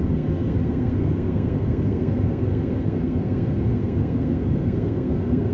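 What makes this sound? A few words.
car interior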